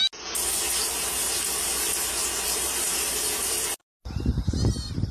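A steady rush of water for about three and a half seconds, a top-loading washing machine filling. It is preceded by a short rising squeal and followed, after a cut, by a kitten's brief mew over low uneven bumps.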